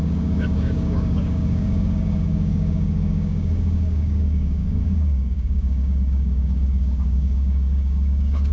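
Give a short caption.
Cammed 5.3 L LS V8 with a BTR Stage 4 truck cam, heard from inside the cab while the truck drives. Its deep drone steps up and down in pitch several times as the revs change.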